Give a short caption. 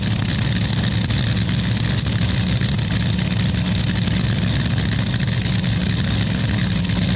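Top Fuel dragster's supercharged nitro-burning V8 idling steadily, a loud, even rumble with no revs.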